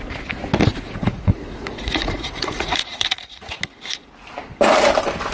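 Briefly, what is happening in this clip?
Footsteps and the crunch, rustle and knock of debris being stepped on and pushed aside.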